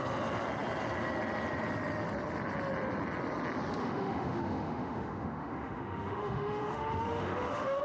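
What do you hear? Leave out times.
Sur-Ron X electric dirt bike's motor and freshly replaced chain drive whining as it rides.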